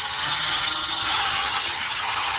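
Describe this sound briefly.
Zulay single-speed, AA battery-powered handheld milk frother running, its wire whisk spinning steadily in milk in a mug with a high, even whir and churn, while coffee is poured in from a French press.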